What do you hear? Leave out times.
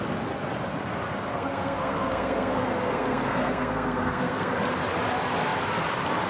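Several emergency-vehicle sirens wailing at once, their pitches rising and falling and crossing one another over a steady rushing noise.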